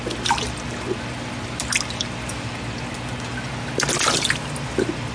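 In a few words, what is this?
fish splashing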